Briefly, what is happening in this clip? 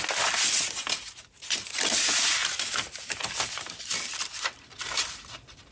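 Sheets of paper rustling as a stack of journal pages is handled and leafed through, in irregular bursts.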